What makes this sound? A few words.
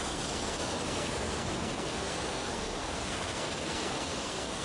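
ambient noise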